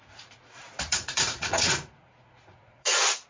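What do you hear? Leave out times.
Bar clamps being released and lifted off a glued block of MDF and set down on a wooden bench, making a series of clicks and knocks.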